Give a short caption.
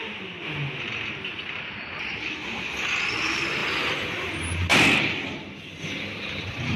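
Eicher tipper truck's diesel engine running, its revs rising and falling, while the raised dump body empties its load of soil.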